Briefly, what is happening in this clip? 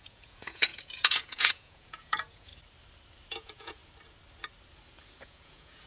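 Wooden and metal cooking utensils being lifted out of a cast-iron grill pan and set down.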